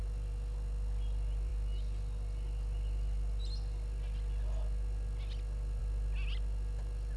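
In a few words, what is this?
hum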